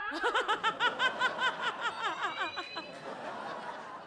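A person laughing loudly and high-pitched in quick, even 'ha-ha-ha' pulses, about five a second. The laugh fades after about three seconds into a softer murmur of laughter.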